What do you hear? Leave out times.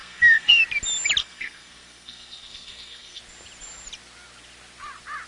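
Wild animal calls.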